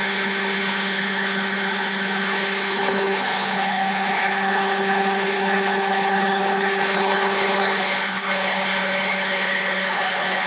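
Snapmaker A350 CNC spindle running with its bit routing lettering into a painted wooden board. The machine gives a steady whine with a hiss over it, and several tones shift in pitch as the head changes speed, with a brief dip about eight seconds in.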